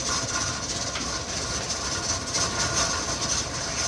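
Steady, quiet steam hiss from a pressure canner at work, with a few faint soft cuts of a chef's knife slicing through a roll of potato candy on a silicone mat.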